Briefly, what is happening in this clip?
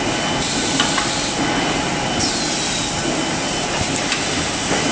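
Square air fryer paper liner forming machine running through its cycle.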